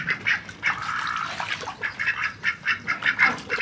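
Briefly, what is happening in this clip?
White domestic ducks bathing in a plastic paddling pool, quacking and splashing in quick, irregular bursts.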